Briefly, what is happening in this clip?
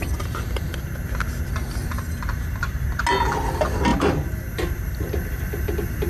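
A metal lid set down on a small steel pot on a camp stove.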